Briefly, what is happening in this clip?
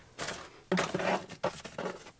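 Paper shopping bags rustling and crinkling as they are lifted and carried, with the boxes, jars and containers inside knocking and clinking together in an irregular clatter, with a few sharp knocks.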